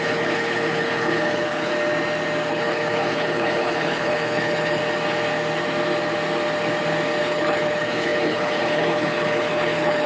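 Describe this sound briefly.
Monarch engine lathe running steadily with several steady tones from its drive, while a carbide turning insert takes a light, slow-feed cut on a spinning 1045 steel shaft, shedding chips. A pass of about 15 thousandths, half the remaining stock, taken to even out the tool pressure before the final size.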